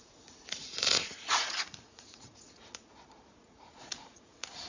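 A page of a hardcover picture book being turned by hand: two quick paper swishes about a second in, followed by a few light taps and clicks as the book is handled.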